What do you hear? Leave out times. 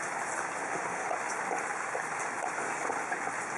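Samoyed dog eating from a plastic bowl: irregular crunching chews and sharp clicks, a few of them loud, over a steady background hiss.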